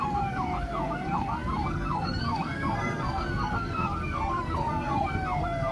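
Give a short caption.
Police escort sirens.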